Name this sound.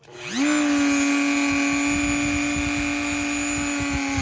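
rotary tool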